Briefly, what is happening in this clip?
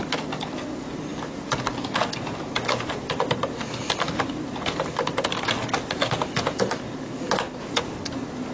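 Typing on a computer keyboard.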